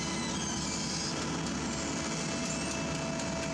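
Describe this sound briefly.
Sumitomo HA60C asphalt paver working close up: its engine running steadily while the slat conveyor chains carry asphalt mix.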